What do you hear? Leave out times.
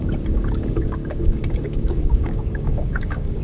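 Water lapping against a boat and a bamboo platform, with a steady low rumble and many scattered sharp clicks.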